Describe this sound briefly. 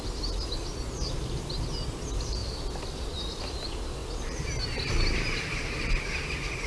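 Small woodland birds chirping and calling on and off throughout, over a steady low rumble. A few sharp clicks stand out here and there.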